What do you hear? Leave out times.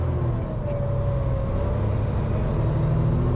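Semi truck's diesel engine heard from inside the cab, pulling away from a stop and revving up through the gears, with a faint high whistle rising and falling with the revs.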